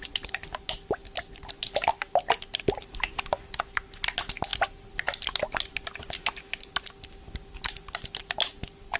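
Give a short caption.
Fingernails tapping and clicking on the hard plastic case of a Toxic Waste Slime Licker candy, close to the microphone: a dense, uneven run of sharp clicks.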